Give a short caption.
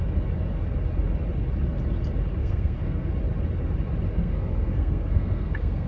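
Union Pacific manifest freight train rolling past, the cars making a steady low rumble.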